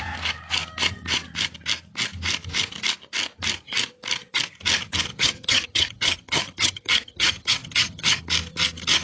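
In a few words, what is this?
knife scraping wood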